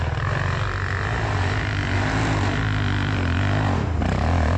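Enduro motorcycle engine running, its pitch holding fairly steady with small rises and dips.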